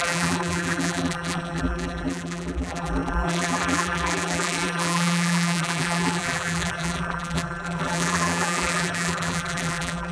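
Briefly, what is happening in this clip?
UAZ-469 off-roader's engine revving hard, its pitch rising and falling again and again, as the bogged vehicle spins its wheels in a deep mud puddle, churning mud and water.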